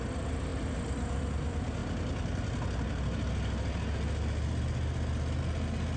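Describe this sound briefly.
Volvo EC250DL crawler excavator's diesel engine running steadily under load as it digs soil and loads a dump truck.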